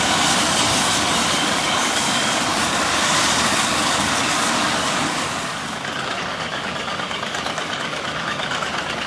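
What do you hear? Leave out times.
Asphalt milling machine (cold planer) grinding off the road surface, a loud steady mix of engine and cutting noise as it feeds millings up its conveyor into a dump truck.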